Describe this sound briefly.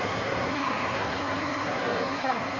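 Valtra tractor's diesel engine working under load, hauling trailers loaded with sugarcane.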